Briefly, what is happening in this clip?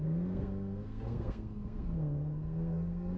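Mk7 VW Golf GTI's turbocharged 2.0-litre four-cylinder, through a loud Cobra Sport turbo-back exhaust, heard from inside the cabin.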